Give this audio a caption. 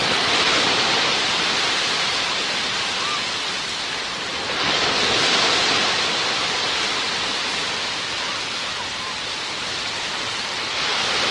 Beach Near Dusk#4
This is the sound of Weymouth beach approaching dusk, recording the sea gently encroaching further inward.
beach, coast, sand, seaside, shore, waves